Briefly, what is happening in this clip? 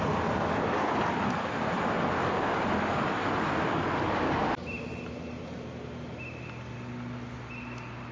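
Team follow car driving past close behind a time-trial cyclist.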